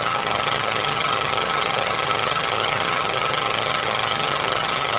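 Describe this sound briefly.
Steady mechanical hum and hiss with a constant high whine running through it, unchanging throughout.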